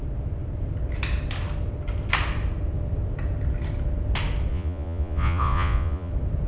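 Scattered sharp clicks and clacks of a pistol being handled between strings of fire, not shots. About seven come in irregular succession, the loudest about two seconds in, over a steady low hum.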